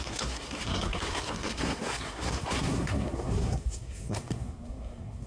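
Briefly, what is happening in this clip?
Handling noise from a hand-held phone camera: rustling, rubbing and scuffing while carried on the move, with footsteps.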